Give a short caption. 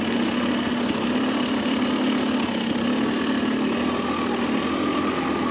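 Dirt bike engine running steadily while riding.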